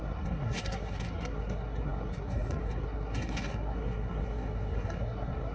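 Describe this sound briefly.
Steady low hum inside a parked car's cabin with the engine idling, and a few faint short clicks and rustles scattered through it.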